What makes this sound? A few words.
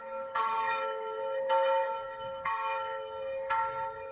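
church bell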